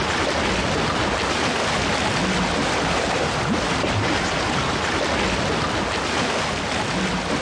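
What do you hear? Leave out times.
Ocean waves and surf washing, a steady rushing noise that swells and eases.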